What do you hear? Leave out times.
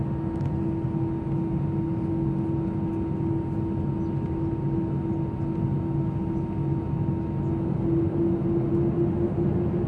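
Airbus A319 cabin noise over the wing: the jet engines running at low power, a steady whine over a rumble.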